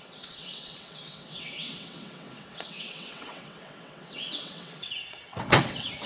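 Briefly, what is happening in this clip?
A steady high-pitched insect drone with birds chirping throughout.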